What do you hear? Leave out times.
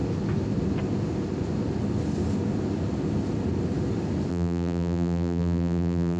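Jet airliner cabin noise in flight: a steady drone of turbofan engine and airflow with a constant low hum.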